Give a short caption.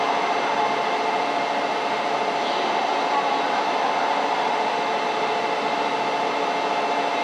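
Steady whirring hum with several steady tones from a stationary E4 series Max Shinkansen's onboard equipment, such as its cooling fans and air conditioning, running while the coupled train stands at the platform.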